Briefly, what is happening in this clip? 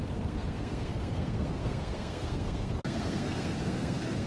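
Wind-driven choppy surf breaking on the beach, with wind buffeting the microphone in a steady rushing noise.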